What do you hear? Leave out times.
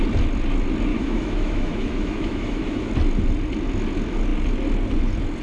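Steady rumble of a moving car: road and engine noise.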